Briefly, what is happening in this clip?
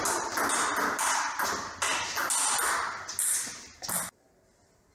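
Table tennis rally: the ball clicking off bats and table in quick succession, each hit echoing briefly in a large hall.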